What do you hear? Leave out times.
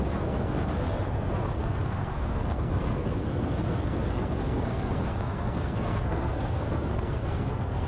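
Steady wind rush buffeting the microphone of a car travelling at about 118 km/h on an elevated expressway in strong wind, over a low, even rumble of road noise.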